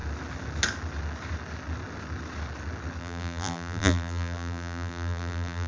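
A few light clicks and taps as ribbon and small craft pieces are handled on a table, the sharpest about three and a half seconds in, over a low steady hum.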